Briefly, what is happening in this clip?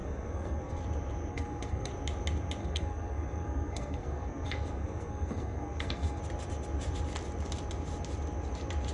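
Paper seasoning packet crinkling and ticking in the hand as the powder is shaken out of it, a string of small irregular clicks over a steady low hum.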